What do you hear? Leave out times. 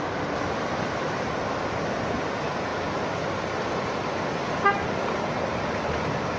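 Steady rushing of a muddy river in full flood.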